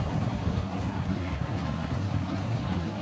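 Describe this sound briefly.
Drag racing cars' engines running at the starting line, a steady loud low rumble, with crowd voices mixed in.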